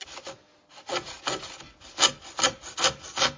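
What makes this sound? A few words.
wood rasp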